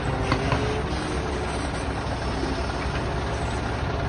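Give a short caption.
A Scania V8 truck engine running steadily to drive a truck-mounted crane's hydraulics.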